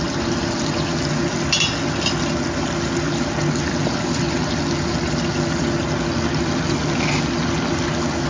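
Duck broth simmering and bubbling in a wok over a steady low hum. There is a short sharp clatter about one and a half seconds in as ingredients are dropped into the pan.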